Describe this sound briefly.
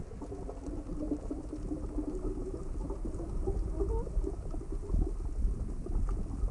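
Muffled underwater sound picked up by a submerged camera: a steady low rumble of moving water.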